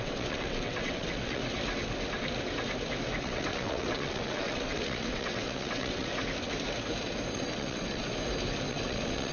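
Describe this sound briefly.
Steady road and engine noise inside a car cabin while driving on a rain-soaked road, with tyre spray hissing.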